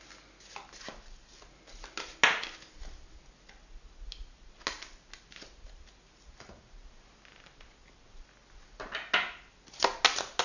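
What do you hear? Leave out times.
A deck of cards being shuffled by hand.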